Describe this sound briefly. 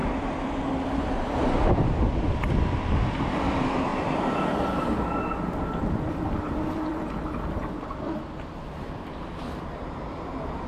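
Steady rush of wind on the microphone mixed with road traffic noise, with faint passing engine tones.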